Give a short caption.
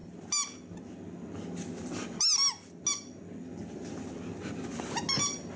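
Squeaky toy being chewed by a labradoodle: repeated short high squeaks in clusters.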